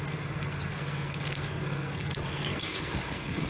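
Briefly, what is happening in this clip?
A steady low motor hum runs throughout.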